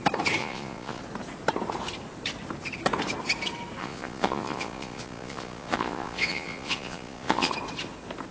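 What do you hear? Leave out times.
Tennis rally on a hard court.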